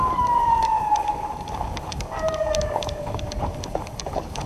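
A fat bike rolls over a railroad track, with a low rumble and scattered rattling clicks. Over it a wailing tone falls slowly, and then a second, lower one falls slowly too.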